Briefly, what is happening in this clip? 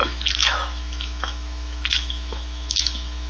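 A person chewing a mouthful of soft cheesecake close to the microphone: quiet wet mouth clicks and lip smacks.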